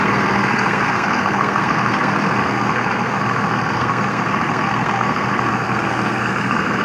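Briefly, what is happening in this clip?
Cummins 5.9-litre inline-six turbo diesel of a 2000 Dodge Ram 3500 dump truck idling steadily.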